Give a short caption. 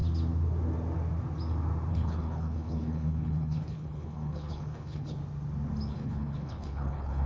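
Helicopter's low steady drone overhead, with small birds chirping on and off.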